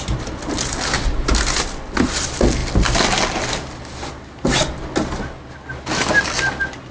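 Hands opening a sealed 2023 National Treasures baseball card hobby box: soft rustling and crinkling of the wrapping and scraping of cardboard as the box is turned and its lid is slid off, with a few handling knocks. A few faint high chirps come near the end.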